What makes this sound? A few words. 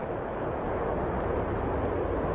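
fighter jet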